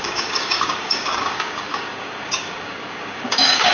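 Hand-cranked rotary egg beater whisking egg and milk in a drinking glass: the gears click and the beaters rattle against the glass in quick, uneven bursts, with a louder, denser clatter near the end.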